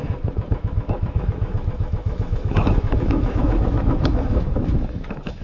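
A motorbike riding along, its engine running with wind buffeting the microphone; it eases off and slows, going quieter about four and a half seconds in.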